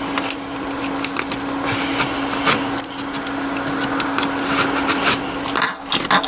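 Fingers scratching, picking and rubbing at the packing tape and flaps of a cardboard shipping box, a quick irregular run of short scrapes and ticks, trying to get it open without a knife. A faint steady hum runs underneath.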